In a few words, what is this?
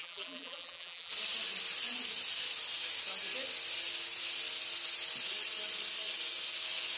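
hiss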